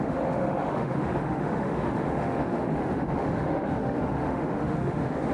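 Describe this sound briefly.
Class 387 electric multiple unit running at speed, heard from inside the passenger carriage: a steady, even noise of wheels on rail and running gear.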